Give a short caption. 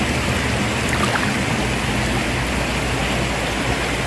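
Shallow rocky mountain stream running steadily around the wader's legs and hands, a continuous rushing of water.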